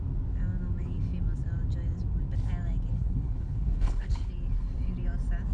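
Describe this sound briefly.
A car being driven, heard from inside the cabin: a steady low rumble of engine and road noise.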